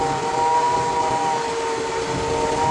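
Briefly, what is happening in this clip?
Portable band sawmill's engine running steadily with a humming tone.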